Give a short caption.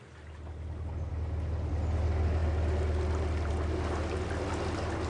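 Water trickling and lapping along a moving narrowboat's hull.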